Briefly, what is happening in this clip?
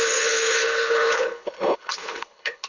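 Scroll saw running, its blade cutting thin wood.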